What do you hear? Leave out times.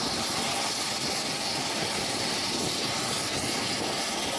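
A Saab 340B's two General Electric CT7 turboprop engines running steadily at low power on the ground, propellers turning. It is a constant high-pitched turbine whine over propeller noise.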